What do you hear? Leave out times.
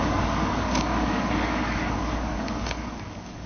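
Low-rebound foam squishy toys being squeezed and worked by hand close to the microphone.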